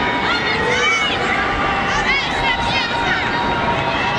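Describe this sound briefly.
Stadium crowd at a soccer match: a steady murmur with many high-pitched shouts and calls rising over it.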